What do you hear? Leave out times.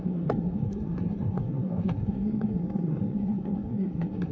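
Steady road noise inside a moving car's cabin: tyres rolling on asphalt with a constant low hum.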